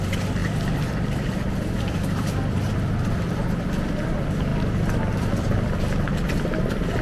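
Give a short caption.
Steady low hum of a standing PKP Intercity electric multiple unit, its onboard equipment running.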